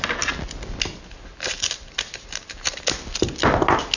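Duct tape being worked by hand: short crinkling and peeling rustles of the tape with small scissor snips and clicks, scattered and irregular, the loudest about three and a half seconds in.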